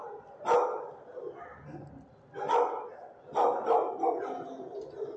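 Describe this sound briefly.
Shelter dogs barking in sharp single barks, about seven loud ones in a few clusters, over fainter barking, echoing off the hard walls of the kennel block.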